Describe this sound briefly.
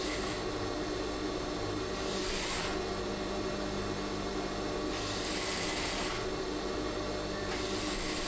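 Industrial sewing machine humming, with short runs of stitching and rustling fabric as the neckline piping is fed through the curve, stop and start.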